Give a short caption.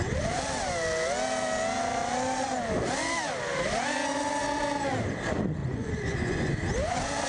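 FPV racing quadcopter's brushless motors whining close to the onboard camera.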